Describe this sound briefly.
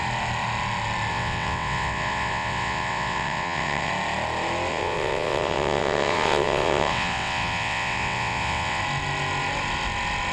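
Ducati 899 Panigale's V-twin engine under way at track speed, with wind rush over the fairing.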